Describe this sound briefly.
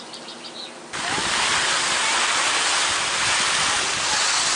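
Skis hissing and scraping over snow while wind rushes across the microphone during a downhill run.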